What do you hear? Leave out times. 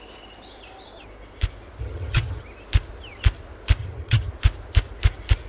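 Ruffed grouse drumming.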